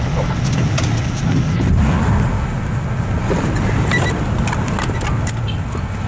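Scattered light clicks and taps of tools and the circuit board being handled, over a steady low background rumble.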